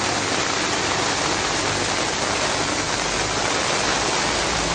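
Heavy rain pouring down, a loud steady rush drumming on the umbrellas and plastic sheeting overhead, with a low steady hum underneath.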